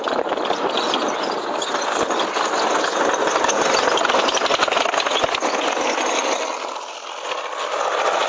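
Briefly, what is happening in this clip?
Soviet T-34-76 tank driving past close by: its V-12 diesel engine running under the dense clatter of its steel tracks.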